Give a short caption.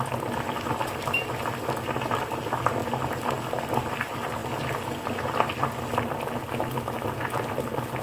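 Water boiling hard in a pot of eggs on an electric cooker's glowing ring: a steady bubbling with many small crackling pops.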